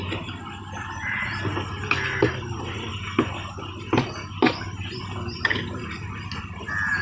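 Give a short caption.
Sharp clicks and knocks from a plastic jerry can and its screw cap being handled and opened, with birds calling faintly in the background.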